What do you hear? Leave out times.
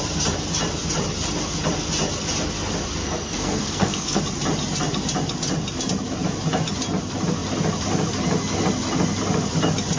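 Screw-making machines running: a steady mechanical clatter of fast, dense clicks over a low hum.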